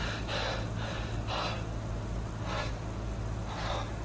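A man breathing hard, with short faint puffs of breath about once a second over near silence.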